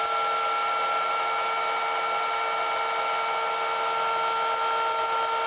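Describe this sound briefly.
Electric hand mixer running steadily, its motor giving a constant whine as the beaters whisk egg yolks and sugar in a glass bowl until the mixture turns pale.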